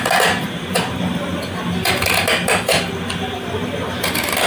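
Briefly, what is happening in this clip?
A small blade scraping the skin off a pointed gourd (potol) in short, irregular strokes, coming in quick clusters of a few scrapes with pauses between.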